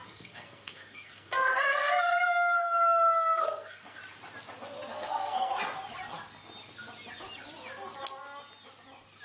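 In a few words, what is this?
chicken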